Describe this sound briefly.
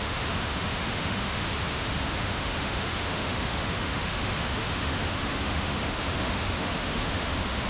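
Waterfall in rainy-season flow: heavy white water pouring over stepped rock cascades in a loud, steady rush.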